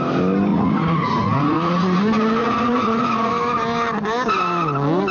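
Drifting cars sliding through a mountain-road corner: engines revving high, their pitch climbing and dipping with the throttle, over a steady tyre squeal. Late on, the engine note wavers up and down in quick throttle blips.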